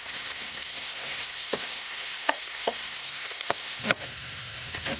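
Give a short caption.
A chef's knife chopping on a wooden cutting board in sharp, regular knocks, while plant-based sausage and vegetables sizzle in a frying pan.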